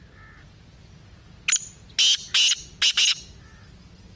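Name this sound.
black francolin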